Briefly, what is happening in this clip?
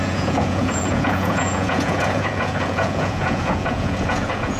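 Case CX330 excavator's Isuzu six-cylinder turbo diesel running steadily, with metallic clanking and squealing from the machine as it moves.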